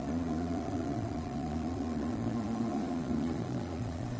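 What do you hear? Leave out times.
Motor of a ClearView motorized power screen running with a steady hum as the screen lowers across the sunroom opening.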